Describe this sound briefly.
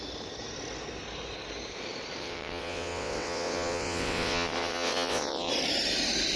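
Electric motor and gear whine of a Tamiya GF-01 Heavy Dump Truck RC model, with tyre noise on tarmac, as it drives past a low camera.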